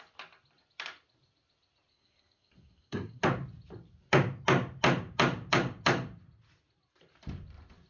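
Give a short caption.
Hammer nailing down the wooden planks of a bed platform.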